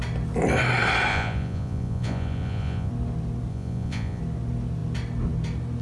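A single loud breath out, about a second in, from a man straining as he stretches and twists a thin metal strip between two pairs of locking pliers. A few faint clicks follow over a steady low hum.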